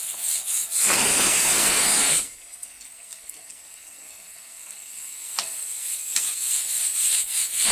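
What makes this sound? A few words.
pressure cooker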